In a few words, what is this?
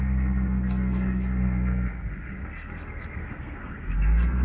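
engine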